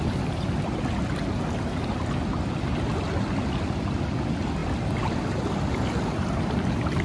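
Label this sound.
river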